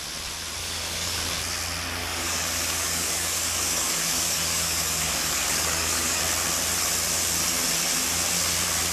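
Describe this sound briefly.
Pressure washer lance jet blasting wet stone paving slabs: a loud, steady hiss of water spray on stone with a steady low hum underneath.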